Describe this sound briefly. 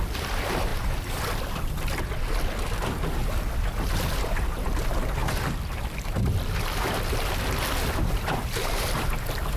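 Wind buffeting the microphone in a low rumble, with choppy waves splashing and slapping against the hull of a small sailing skiff.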